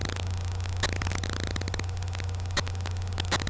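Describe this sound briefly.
Crinkling and scraping of a 2007-08 SPX basketball card pack and its cards being handled and torn open, with many small irregular clicks, over a steady low hum.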